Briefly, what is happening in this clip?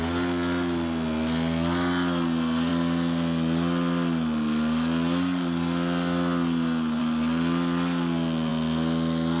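Engine and propeller of a 107-inch Extra 330SC giant-scale RC aerobatic plane hovering nose-up in a prop hang.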